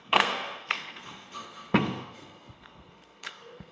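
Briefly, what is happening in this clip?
Several separate knocks and clicks from aluminium-cased e-bike tube batteries being handled and stood on a wooden table.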